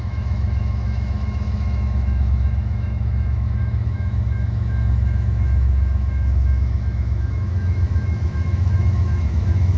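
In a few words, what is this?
diesel locomotive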